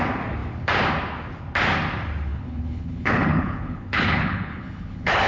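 Six sharp knocks of masonry work on a concrete floor, mostly about a second apart, each trailing off over most of a second.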